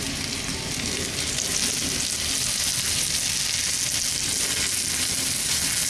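Sliced mushrooms sizzling in hot oil in a 6-inch cast iron skillet while a spatula stirs them. The sizzle grows louder about one and a half seconds in, then holds steady.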